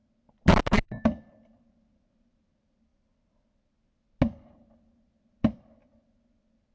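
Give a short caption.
Shotguns firing at close range, several shots from more than one gun.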